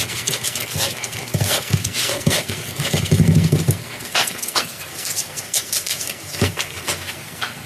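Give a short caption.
Gloved hands pressing and smoothing plaster cloth onto a model railway scenery base: faint scattered taps and rustles.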